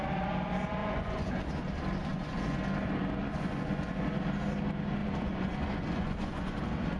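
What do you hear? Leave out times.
Volvo Wright Renown bus heard from inside while under way: loud, steady engine and drivetrain noise with a churning sound likened to a washing machine, which the uploader guesses is a failed differential.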